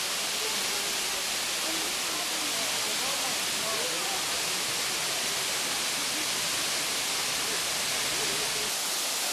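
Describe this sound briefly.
Waterfall: a steady, loud rush of water pouring over a rock ledge and splashing onto the rock below.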